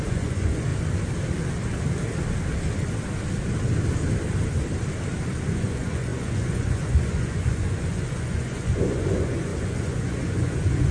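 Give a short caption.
Heavy rain falling steadily.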